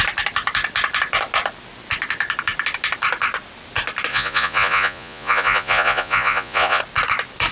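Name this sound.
mechanical keyboard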